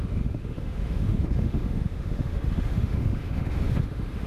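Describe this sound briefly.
Kawasaki Versys 1000's inline-four engine idling steadily.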